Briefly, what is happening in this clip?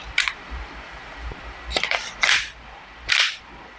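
Sharp plastic-and-metal clacks from handling a gas blowback airsoft Glock 17 replica with a silver slide: the loaded magazine is seated and the slide worked. A few light clicks come first.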